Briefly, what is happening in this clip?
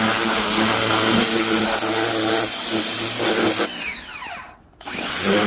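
Ryobi 1,600 psi electric pressure washer spraying, its electric motor and pump humming steadily under the hiss of the water jet.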